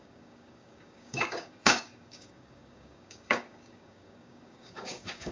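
Rigid plastic card top-loaders being handled and set on display stands. A few short clicks and taps come in small clusters, the sharpest about one and a half seconds in.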